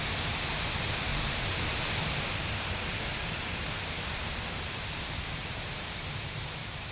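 Wind blowing through forest trees: a steady rushing hiss of moving foliage that grows slowly fainter toward the end.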